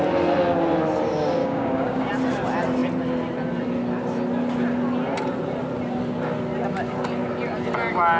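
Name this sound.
outboard motor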